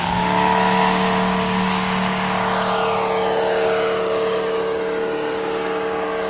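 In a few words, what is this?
model airplane engine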